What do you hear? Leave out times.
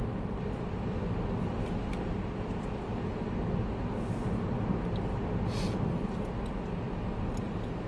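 Car driving along at a steady speed, heard from inside the cabin: a constant low rumble of engine and tyre road noise.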